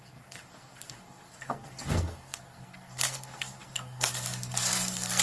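Plastic snack wrapper rustling and crinkling, starting a little before the end, over a steady low hum, with a single dull thump on the table about two seconds in.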